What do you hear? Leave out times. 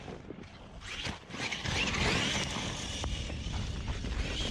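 Traxxas Sledge 1/8 RC monster truck running on 8S through a 1250 kV brushless motor, driven flat out with all four tyres spinning and tearing through dirt and grass. Its high motor-and-drivetrain whir swells and fades several times with the throttle.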